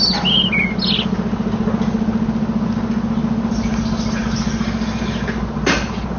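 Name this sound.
bird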